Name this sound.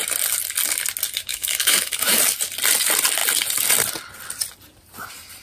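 card pack wrapper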